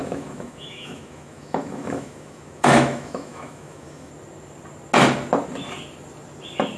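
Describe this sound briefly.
Large kitchen knife striking a plastic cutting board.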